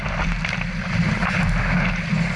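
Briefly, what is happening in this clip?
Seawater splashing and sloshing close against the nose of a surfboard as a surfer paddles with alternating arm strokes.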